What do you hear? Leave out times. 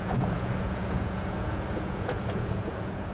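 Tigercat log loader's diesel engine running steadily while its boom and grapple handle tree-length pine logs.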